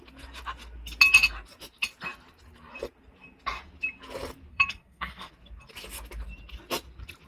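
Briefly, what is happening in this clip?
Metal spoon and fork clinking and tapping against a ceramic bowl in irregular, ringing clinks.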